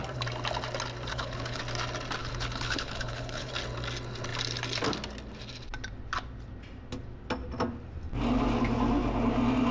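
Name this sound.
can seamer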